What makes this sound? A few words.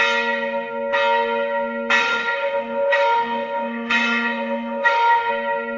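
church bell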